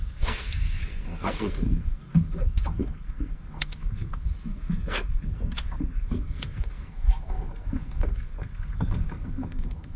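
Water lapping against a bass boat's hull, with a low steady rumble and scattered light clicks and knocks.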